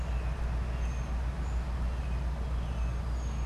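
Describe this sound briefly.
Outdoor ambience.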